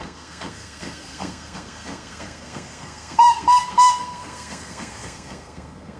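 Steam locomotive whistle giving three quick, short toots about three and a half seconds in, the last one trailing off faintly, over a steady hiss of steam.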